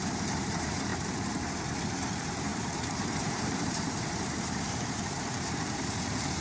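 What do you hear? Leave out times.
Combine harvester running steadily as it cuts and threshes standing rice paddy.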